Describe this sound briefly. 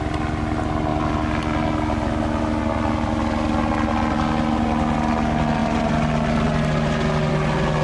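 A motor running at steady pitch comes in suddenly and grows steadily louder, as if approaching.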